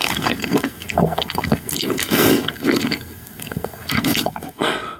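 Close-miked chewing of a mouthful of chili-pepper chicken with a coating that is not crispy; the chewing grows sparser after about three seconds.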